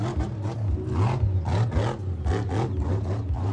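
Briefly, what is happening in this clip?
Monster truck's supercharged V8 engine revving hard, surging and dropping off again and again as the truck drives and launches off the dirt jumps.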